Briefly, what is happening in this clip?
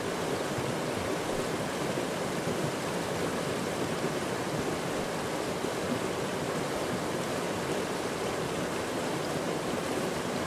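Shallow mountain stream rushing steadily over rocks and boulders.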